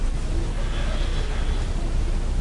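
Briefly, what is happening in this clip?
Mostly quiet bathroom room tone with a low hum, and faint soft rustles of a hot wet towel being held and pressed against the face.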